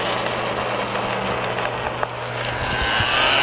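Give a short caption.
Talaria Sting R electric dirt bike riding by, its electric motor and chain drive whining over tyre and wind noise.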